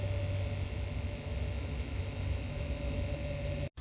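A steady low electrical hum with a faint steady whine above it, cutting off abruptly just before the end.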